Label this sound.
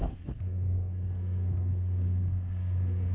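tractor engine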